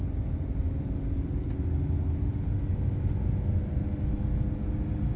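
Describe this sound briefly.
Motorhome engine and tyre noise heard from inside the cab while driving on a winding mountain road: a steady low rumble with an even engine drone over it.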